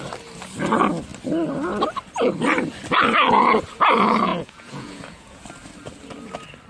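Malaklı–Kangal cross puppies play-fighting, growling and yapping in a run of short calls between about a half and four and a half seconds in, with one more near the end.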